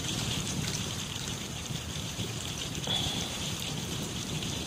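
Small wood campfire crackling and hissing faintly with scattered small snaps, with a brief high whistle about three seconds in.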